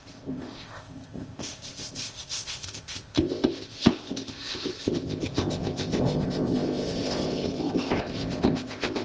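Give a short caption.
A small wooden stick rubbed rapidly back and forth along a leather boot's welt and sole edge, in quick scraping strokes.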